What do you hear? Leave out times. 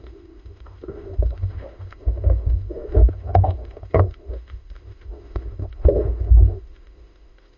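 Muffled underwater sound during spearfishing: a low rumble of water against the camera, with scattered knocks and clicks from the speargun and from handling the speared fish.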